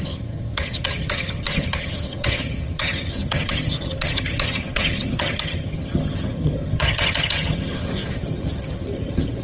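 Chalk writing on a blackboard: a string of sharp chalk taps and short scratchy strokes, stopping a little after seven seconds in.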